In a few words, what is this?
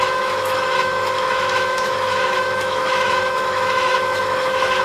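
juicer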